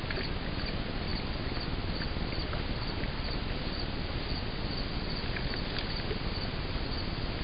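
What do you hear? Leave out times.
Steady hiss from a trail camera's built-in microphone, with faint scattered ticks.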